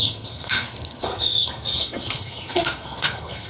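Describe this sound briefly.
Brahma chickens pecking feed from a steel bowl: irregular sharp taps of beaks on the metal, with a few soft clucks and short high chirps.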